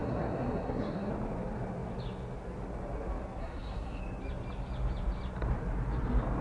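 Steady low hum of the cable car and its station machinery, with a few faint high chirps, growing louder near the end.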